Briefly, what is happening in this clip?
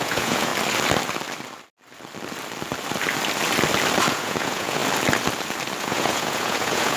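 Heavy rain mixed with hail pelting a concrete rooftop terrace: a dense, steady hiss with scattered sharp clicks of individual hailstones.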